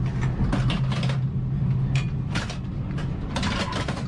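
Passenger train sleeper carriage interior: a steady low drone with irregular knocks and rattles over it.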